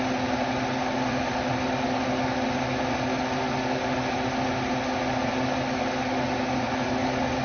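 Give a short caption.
A fan motor running steadily, a constant whir with a low hum under it.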